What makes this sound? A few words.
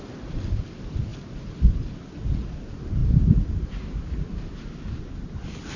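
rifle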